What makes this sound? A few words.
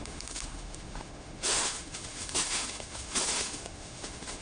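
footsteps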